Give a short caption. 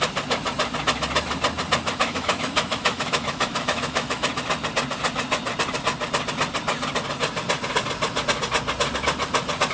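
Steam traction engines working hard under load, their exhaust chuffing in a quick, even beat.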